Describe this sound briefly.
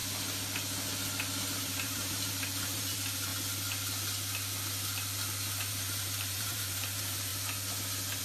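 Vibratory bowl feeder running with a steady low electromagnetic hum, the metal zipper slider parts in the bowl rattling and hissing as they shake along the track, with light regular ticking.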